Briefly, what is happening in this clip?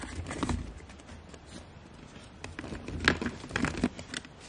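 Hands rummaging through a box of paint tubes: plastic and foil tubes crinkling and clicking against each other in irregular bursts.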